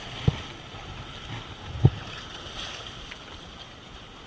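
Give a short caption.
Small waves washing and splashing against the rocks of a jetty.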